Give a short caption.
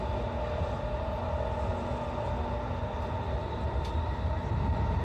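E235-1000 series electric commuter train running on the line, heard from the front of the car: steady rail and running noise with motor whine.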